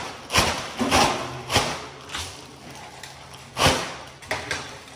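A large white sheet being flapped and snapped through the air: a run of about six sharp swishing snaps, the loudest about three and a half seconds in.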